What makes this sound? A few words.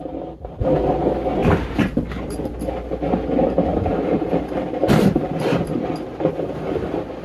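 cat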